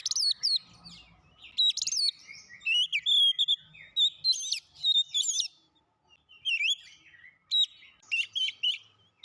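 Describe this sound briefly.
Oriental magpie-robin singing.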